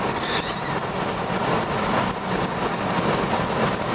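Steady rushing road and wind noise from inside a moving car, its tyres hissing on wet pavement.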